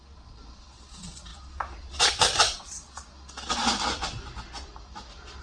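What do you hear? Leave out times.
Handling noise from a dried bottle gourd being shifted and turned in the hands.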